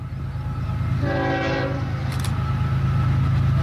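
Approaching diesel train: the low rumble of the locomotive engines grows steadily louder, with one short blast of the locomotive's air horn, several tones together, about one and a half seconds in.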